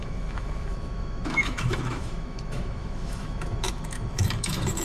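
A station ticket vending machine's touch screen giving a short beep as a fare is pressed, followed by scattered small clicks and rattles of handling at the machine, busier near the end.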